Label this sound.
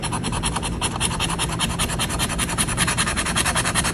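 scratch-off ticket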